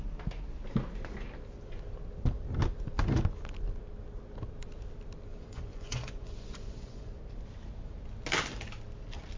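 Scattered plastic clicks and knocks as a laptop keyboard is lifted out of its deck and handled, with a cluster about three seconds in and the loudest knock near the end.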